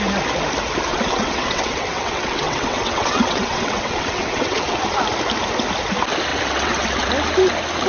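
Shallow mountain stream running over rocks, a steady rushing and rippling of water.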